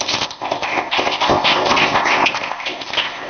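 Audience applauding: dense, rapid clapping from a small crowd in a lecture hall, which drops off sharply and thins out about two-thirds of the way through.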